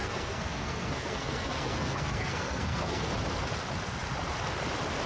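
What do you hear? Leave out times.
Steady rushing noise of wind buffeting the microphone, mixed with lake water sounds.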